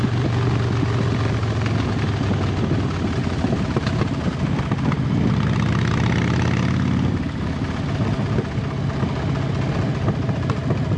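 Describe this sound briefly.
2007 Harley-Davidson Dyna Super Glide Custom's 1584 cc Twin Cam V-twin running under way through Vance & Hines exhaust pipes.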